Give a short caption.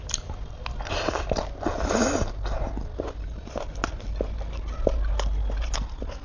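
Close-miked eating: chewing with many wet mouth clicks, and a few louder crunchy bites.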